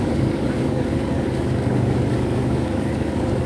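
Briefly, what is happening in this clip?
Car engine and road noise heard from inside the cabin while creeping through slow traffic.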